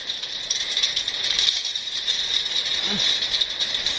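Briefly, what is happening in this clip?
Trike's wheels rolling fast over asphalt, a steady high hiss with rattling clicks that grows louder as the trike gathers speed.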